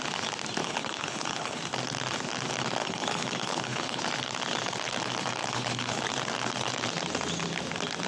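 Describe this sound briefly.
Steady rain falling, a dense pattering of many small drop ticks on hard wet surfaces. A faint low hum comes and goes underneath.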